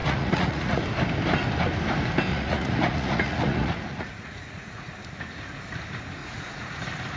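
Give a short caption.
A steam locomotive hauling a goods train away under load.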